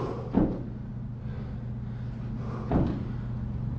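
Feet landing on a carpeted gym floor during suspension-strap plié squat jumps: a few dull thuds, two close together near the start and another about two and a half seconds in.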